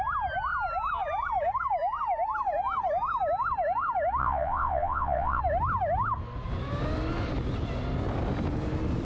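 Police motorcycle siren on a Kawasaki GTR1400 sounding a fast warble, about two and a half sweeps a second, with a slower wailing tone gliding beneath it. The siren cuts off about six and a half seconds in, leaving wind rushing over the microphone and a low engine rumble.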